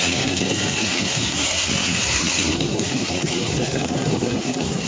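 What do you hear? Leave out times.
Stuart Turner TVR1a twin-cylinder model steam engine running on steam from a model Yarrow boiler: a fast, continuous beat.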